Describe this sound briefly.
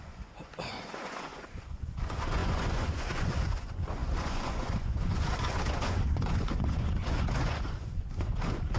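Wind buffeting the microphone of a skier's body-mounted camera during a fast run, mixed with the hiss and scrape of skis over wind-crusted snow. It dips briefly.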